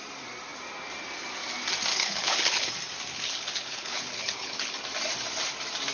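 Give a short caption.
Vacuum cleaner running over carpet.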